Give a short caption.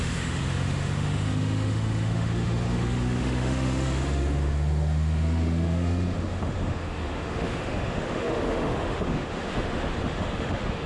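Automatic scooter riding.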